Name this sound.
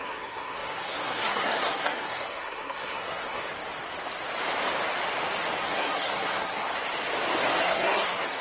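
waves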